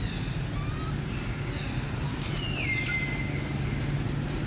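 High-pitched animal calls: a few short chirps, then a longer call about halfway through that slides down in pitch and holds briefly, over a steady low hum.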